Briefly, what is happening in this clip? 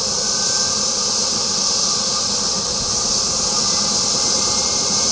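MBB-Kawasaki BK 117 helicopter's twin turboshaft engines spooling up during start, the main rotor gathering speed. A high turbine whine rises slowly in pitch over a strong hiss, and it grows steadily louder.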